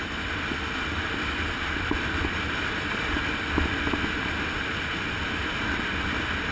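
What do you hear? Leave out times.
Wind rushing over the microphone of a camera on a road bike at descending speed, over a low steady road rumble.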